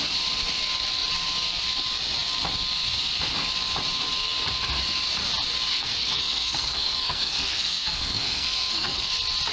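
Overhead-driven sheep-shearing handpiece running: a steady, high hissing buzz with a constant thin tone under it, and scattered light knocks as the sheep is handled on the wooden board.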